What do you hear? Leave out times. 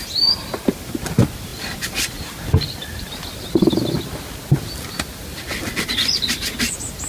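Tyre lever clicking, knocking and scraping against a motorcycle alloy rim and tyre bead as the first side of the tyre is levered off. The sharp knocks come irregularly, with a couple of short scuffs of rubber. Faint bird chirps sound in the background.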